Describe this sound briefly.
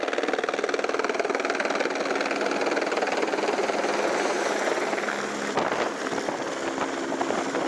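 Helicopter approaching and coming in to land, its rotor and engine running loud and steady throughout.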